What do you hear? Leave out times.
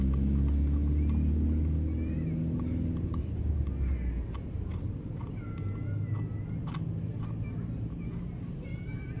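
A nearby motor vehicle's engine runs and rises in pitch.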